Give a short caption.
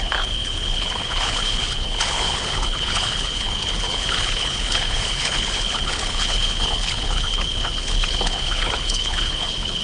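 Night swamp ambience: a steady, unbroken cricket chorus over frogs and trickling water, with scattered faint clicks and a couple of brief knocks.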